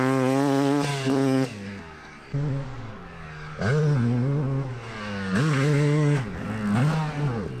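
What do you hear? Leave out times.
Two-stroke Suzuki motocross bike ridden hard on a dirt track, its engine revving up and falling back again and again as the rider works the throttle through the gears and corners.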